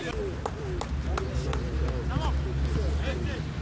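Distant shouts of players on a football pitch, with four sharp clicks or knocks about a third of a second apart in the first two seconds, and a low wind rumble on the microphone.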